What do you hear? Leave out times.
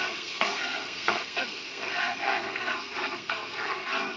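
A steel spoon stirring and scraping through thin kadhi batter in a metal kadhai on a gas flame, with a few light clicks of spoon on pan. The kadhi is stirred continuously to keep it from curdling before it comes to the boil.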